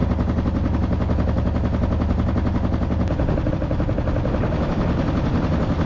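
Small single-cylinder gas engine of a Swamp Runner mud motor running steadily with rapid exhaust pulses, pushing a small boat along. Its note shifts a little past the middle.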